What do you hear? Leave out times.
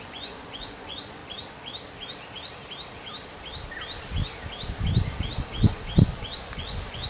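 Outdoor ambience.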